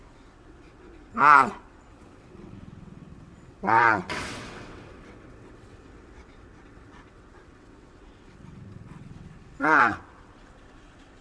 La tigresa Rita se muestra algo celosa cuando alguien visita a su vecino Tipsy, el león, e intenta llamar la atención.